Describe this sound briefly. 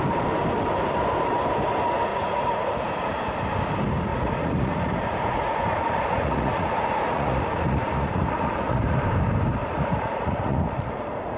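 ET22 electric freight locomotive sounding its horn in one short blast.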